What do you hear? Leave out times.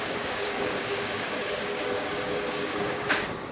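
Sawmill machinery running.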